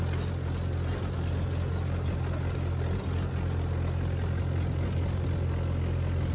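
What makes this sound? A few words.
tractor engine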